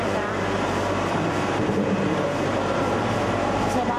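Steady running noise of a mineral water plant, with water pouring from a pipe into a 20-litre plastic jar as it fills, over a low steady hum.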